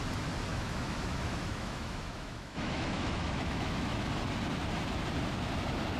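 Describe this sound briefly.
River water rushing over rocky cascades and falls: a loud, steady rush.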